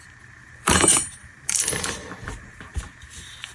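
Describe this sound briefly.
Metal parts of a Springfield Armory Prodigy pistol clicking and clinking as it is handled and taken apart.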